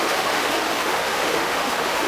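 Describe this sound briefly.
Small creek rushing steadily over a shallow rocky riffle.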